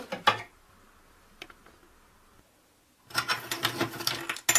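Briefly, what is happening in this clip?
Rusty steel calendar plates being dropped one by one into a clear plastic tub of citric-acid rust-removal solution. They make a series of sharp clinks and knocks against each other and the tub.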